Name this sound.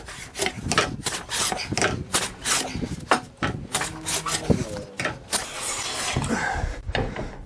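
hand plane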